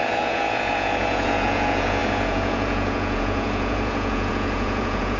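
Two-stroke disc cutter (Partner K1250) running at full revs as its abrasive disc cuts through a steel rail, a steady whine. About halfway through, the whine gives way to the lower steady running of an excavator's diesel engine as it lifts a bundle of concrete sleepers on chains.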